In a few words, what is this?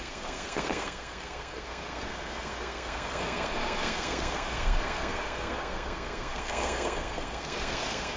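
sea waves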